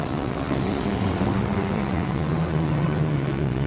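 A truck engine running steadily, a low hum whose pitch drops a little about halfway through.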